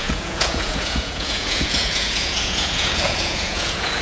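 A folded piece of card pushed and scraped through wet paint on rough pavement, a steady scratchy rasp with scattered light knocks.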